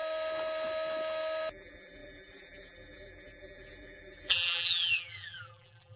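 Flextail battery-powered mini air pump running with a steady high whine while it inflates a sleeping pad. About two seconds in its tone drops and quietens. Near the end there is a short loud burst of noise, and the motor's whine falls in pitch as it spins down.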